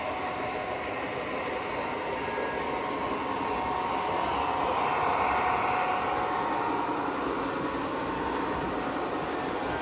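O scale model trains running on three-rail track, a steady rolling rumble of metal wheels and motors. It grows louder about halfway through as a diesel locomotive and its freight cars pass close by.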